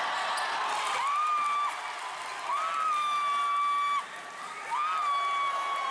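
Gym crowd noise with three long, steady whistle-like tones, each sliding up at its start, the middle one the longest.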